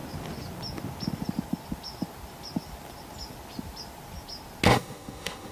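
A single bow shot: one loud, sharp crack about four and a half seconds in as the arrow is loosed at a whitetail buck and strikes it, with a fainter click just after. Faint insect chirps repeat evenly underneath.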